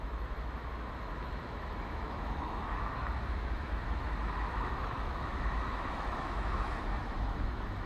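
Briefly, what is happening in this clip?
City street traffic on wet asphalt: cars passing with tyre hiss that swells and fades several times, over a steady low rumble.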